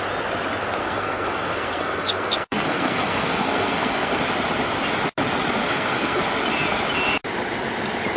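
Shallow river running over stones, a steady rush of water with a few faint bird chirps; the sound drops out briefly three times.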